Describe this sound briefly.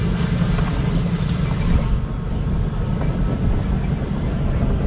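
A motor vehicle driving along: a steady engine hum with road and rattle noise.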